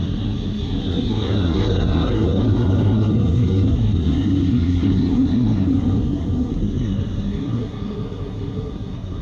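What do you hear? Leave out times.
Kawasaki ZX-25R's 250 cc inline-four engine running on a ride.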